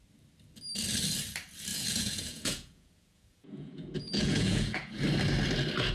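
K'nex roller-coaster car rattling along its plastic track and through a homemade linear synchronous motor, in two runs of about two seconds each. Each run opens with a brief high tone.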